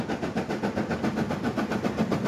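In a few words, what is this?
steam train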